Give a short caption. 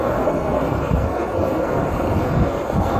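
Handheld butane blowtorch flame running with a steady hiss, played over sugar-sprinkled banana halves to caramelize the sugar.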